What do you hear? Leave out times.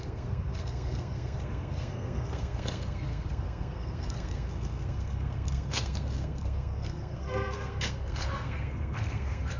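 Soft clicks and rustles of food slices being pushed onto a bamboo skewer by hand, with a few sharp clicks, over a steady low hum.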